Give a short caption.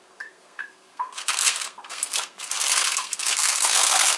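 Aluminium foil crinkling and crackling in repeated bursts as it is peeled off a baked cake pan.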